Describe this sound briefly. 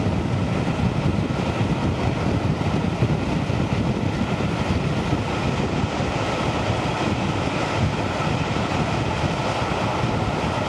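Passenger train hauled by a Class 52 'Western' diesel-hydraulic locomotive running at speed, heard from an open carriage window: a steady rush of wheel, rail and wind noise.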